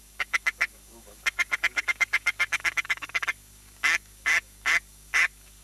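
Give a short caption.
Duck call being blown to lure ducks: loud single quacks.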